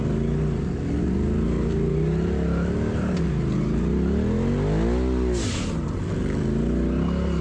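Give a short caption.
Polaris RZR Turbo side-by-side's engine running under load on a trail, its pitch rising and falling again and again as the throttle is worked. A few brief hisses come through over it.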